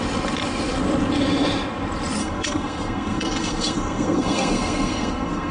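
Scrap metal being handled and pulled off a neodymium fishing magnet: rubbing and scraping with a few clicks, the sharpest about two and a half seconds in, over a steady low rumble.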